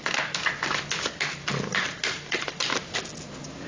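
A deck of tarot cards being shuffled by hand: a quick run of card flicks and snaps that thins out after about two and a half seconds.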